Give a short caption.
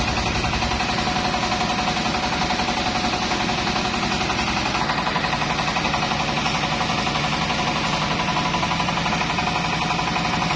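Truck-mounted rice mill running steadily under load, a Daichi N70 rice polisher working with a Yanmar HW60 husker as grain passes through. The sound is a loud, continuous mechanical clatter with a steady hum.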